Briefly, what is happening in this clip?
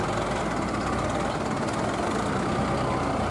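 Diesel farm tractor engines running steadily at low speed.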